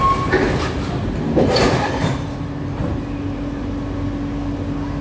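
Saloon doors of a C151A metro train sliding shut, with two bursts of door movement in the first two and a half seconds. After that a steady low hum from the train carries on.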